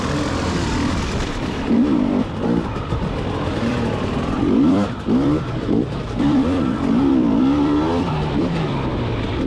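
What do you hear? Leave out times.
Off-road dirt bike engine being ridden hard, revving up and falling back again and again as the rider works the throttle through a rough race course.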